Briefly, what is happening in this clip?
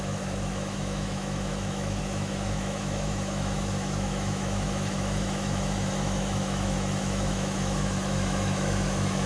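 Honda 5518 tractor's engine running steadily under load while it drives a front-mounted snowblower through compacted snow.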